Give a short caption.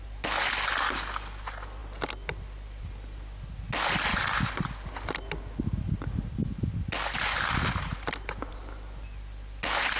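Alfa Carbine .22LR revolver-action carbine firing slow aimed shots with high-velocity Sellier & Bellot 38-grain hollow points.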